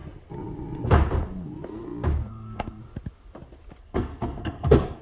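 Several knocks and thumps with light rustling, the sound of plastic dolls and toys being handled, moved and set down.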